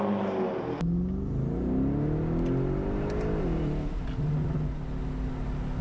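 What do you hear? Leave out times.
Audi 4.0T twin-turbo V8 fitted with a blow-off valve, revving and accelerating hard, its pitch rising and falling through the gears across a few abruptly cut clips.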